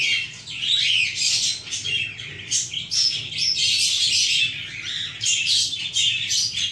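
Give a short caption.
Budgerigars chirping in a dense, rapid, high-pitched chatter that goes on with only brief pauses.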